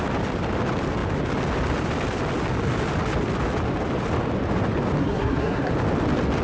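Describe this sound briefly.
Storm wind and rain.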